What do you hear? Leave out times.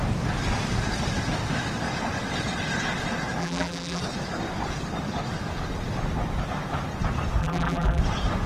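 Steam-hauled train running along the line, with a steady rushing noise and an uneven low rumble of wind on the microphone.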